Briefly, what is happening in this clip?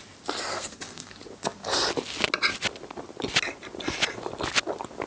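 Close-miked mouth sounds of a person chewing a mouthful of rainbow crepe cake, with many irregular sharp clicks and smacks. A metal fork also scrapes across the wooden board.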